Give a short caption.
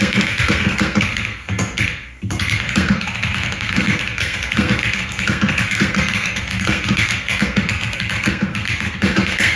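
Tenkeyless mechanical keyboard with cream keycaps typed on quickly in a continuous run of keystrokes.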